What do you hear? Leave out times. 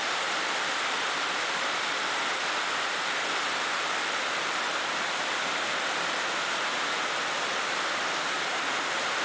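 Heavy rain pounding a steel roof: a loud, steady hiss so strong that a speaking voice is drowned out.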